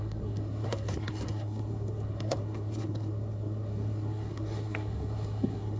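Steady low hum of a car's running engine heard inside the cabin. It cuts in abruptly just after the start, with a few faint clicks over it.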